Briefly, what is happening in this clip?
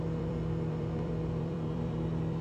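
Sensor microwave oven running on a timed cook: a steady electrical hum with several pitched tones over the low rush of its fan, heating a covered bowl of egg and water.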